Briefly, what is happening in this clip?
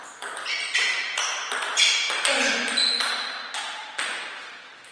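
Table tennis rallies: the ball clicking off rubber paddles and bouncing on the table in quick exchanges, with three rallies separated by short pauses.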